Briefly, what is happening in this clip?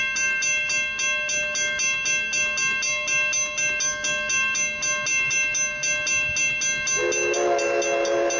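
Passenger coaches roll past close by, their wheels rumbling and clacking on the rail with some thin squeal.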